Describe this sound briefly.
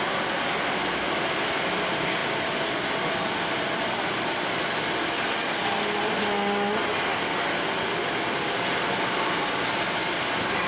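Automated induction hardening and quench cell running.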